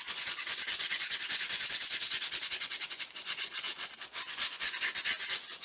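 Nail file rasping in quick back-and-forth strokes over a glittered craft truck, sanding the glitter off.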